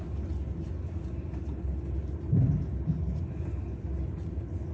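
Hands working dough on a work surface, with one dull thump about halfway through over a low steady rumble.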